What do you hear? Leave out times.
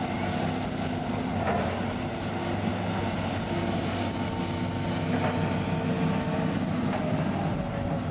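Heavy construction machinery running steadily.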